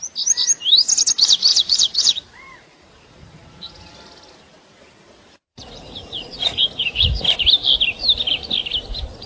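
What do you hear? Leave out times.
Songbirds singing.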